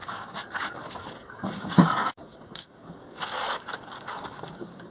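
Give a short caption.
Kitchen work sounds: scattered clicks, knocks and scrapes of pots, lids and utensils being handled.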